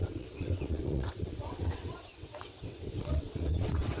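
Footsteps on a paved garden path with wind rumbling on a phone microphone, and a few short high chirps.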